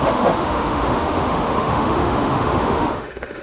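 Waterfall rushing close by: a steady wash of falling whitewater that drops away abruptly a little after three seconds in, leaving a much quieter outdoor background.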